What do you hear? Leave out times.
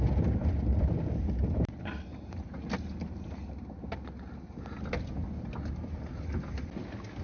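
Car driving over a rough dirt track and through a shallow stream crossing, heard from inside the cabin.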